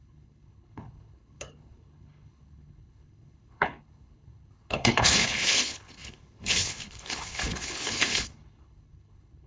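Kitchen handling noise at a cutting board: a few light knocks, then two loud, noisy clattering stretches of about one and two seconds halfway through.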